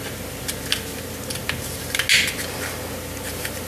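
A few faint clicks of small pistol parts being handled, with one sharper click a little over two seconds in, over a faint steady hum.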